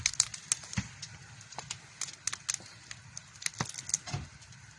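Open wood fires crackling under large boiling cauldrons, with many irregular sharp pops and cracks over a low rumble.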